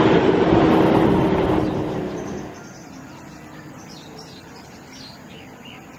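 A car driving on a dirt road, with steady engine and road noise heard from inside the car, fading out about two and a half seconds in. After that, birds chirping in a run of short repeated calls.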